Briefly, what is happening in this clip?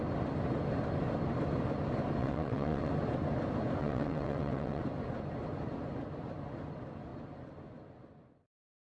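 YDM-4 diesel locomotive's engine idling steadily.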